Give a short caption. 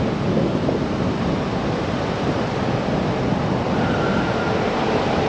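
Steady rushing wind noise on the microphone.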